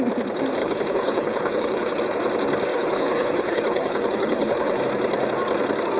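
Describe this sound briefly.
Janome Horizon sewing machine running steadily at speed, its needle stitching rapidly while free-motion quilting on a quilting frame.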